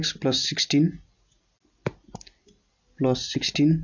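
A person speaking in short phrases, with a pause in the middle broken by one sharp click about two seconds in and a few faint ticks after it.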